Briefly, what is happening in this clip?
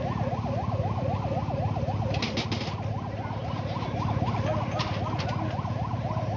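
Emergency vehicle siren wailing in a fast, continuous warble over a low engine rumble.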